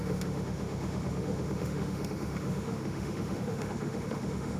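A small river boat's motor running steadily at low speed, a constant low hum.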